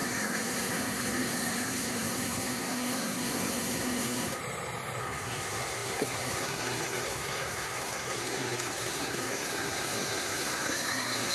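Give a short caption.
Radio-controlled scale Cat 336D excavator working its arm and bucket: a steady mechanical hum over a constant hiss.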